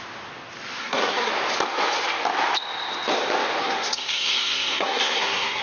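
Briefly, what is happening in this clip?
Tennis rally on an indoor hard court.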